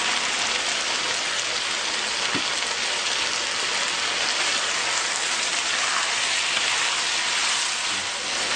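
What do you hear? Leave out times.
Chicken, chicken liver and mushroom stir-fry sizzling steadily in a nonstick frying pan on an electric coil burner.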